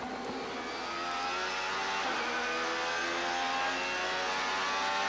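Alfa Romeo 155 V6 TI touring car's V6 racing engine heard from on board under full throttle, its pitch climbing steadily. About two seconds in, the revs drop back once for an upshift, then climb again.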